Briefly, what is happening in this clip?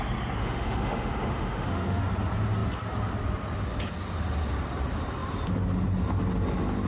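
City street traffic: a steady noise of cars and trucks passing.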